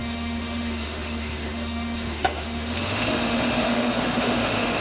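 1943 Dodge WC52 weapons carrier's flathead straight-six engine idling steadily. A single sharp click about halfway through, then the engine note changes and grows louder.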